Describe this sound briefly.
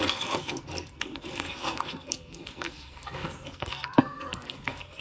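A spatula mixing soya chaap pieces in a thick yogurt-and-cream marinade in a bowl, making irregular wet squelches and light scraping clicks.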